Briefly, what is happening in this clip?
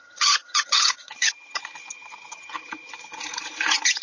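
Small metal parts of a turbocharger shutoff valve clicking and rattling as it is put together by hand.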